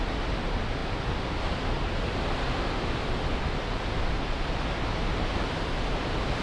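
Steady outdoor rush of wind and distant surf, with wind buffeting the microphone as an uneven low rumble.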